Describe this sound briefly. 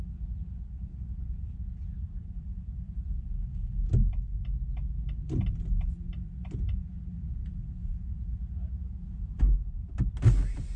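Semi truck's diesel engine idling, heard from inside the cab as a steady low rumble.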